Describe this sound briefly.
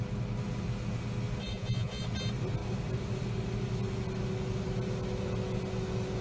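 John Deere combine harvester running steadily while harvesting soybeans and unloading into a grain cart on the go, heard from inside the cab as a loud, even drone with a low hum.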